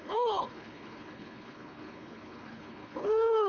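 A person's wordless vocal exclamations, reacting to something creepy: a short one about half a second in and a longer, drawn-out one near the end, each rising then falling in pitch.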